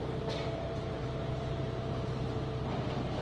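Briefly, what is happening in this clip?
Steady drone of heavy machinery running at a construction site, with several held hum tones.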